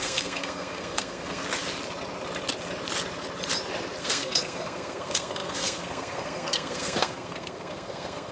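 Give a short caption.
John Deere 820 three-cylinder diesel tractor idling steadily, with intermittent scraping and crackling of frozen hay being raked and pulled apart.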